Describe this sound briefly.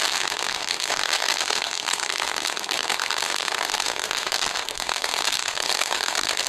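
Firework fountain burning: a steady hiss of spraying sparks laced with dense, rapid crackles.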